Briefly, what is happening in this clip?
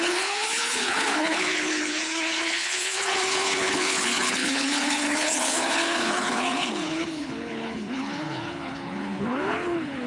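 Twin-engine Suzuki-powered autocross buggy racing on a dirt track, its engines revving hard, the pitch repeatedly climbing and dropping as it accelerates and lifts through the corners.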